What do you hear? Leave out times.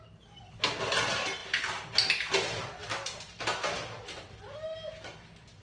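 Metal baking trays scraping and clattering on a vinyl kitchen floor as a dog noses and pushes them, with a few short squeaks mixed in.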